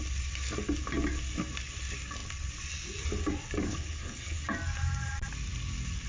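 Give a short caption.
Diced carrots and green beans sizzling as they sauté in a stainless steel pot, stirred with a spatula that scrapes and knocks against the pot at irregular intervals over a steady frying hiss.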